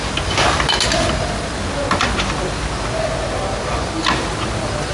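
Small scattered clicks and taps from hands handling Ethernet cable wires, an RJ45 plug and a crimping tool: a cluster about a second in, another at about two seconds, and the sharpest click a little past four seconds.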